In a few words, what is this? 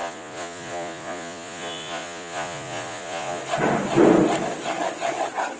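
spatula stirring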